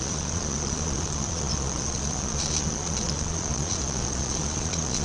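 Steady, high-pitched chirring of insects from the shoreline over a low, even rumble, with a few faint clicks.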